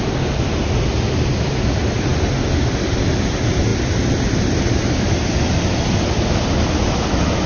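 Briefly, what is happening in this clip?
Waterfall and shallow river rapids: a steady, even rush of falling and running water.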